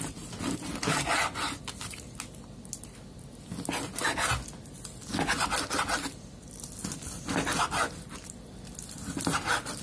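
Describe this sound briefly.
Kitchen knife slicing raw chicken on a bamboo cutting board.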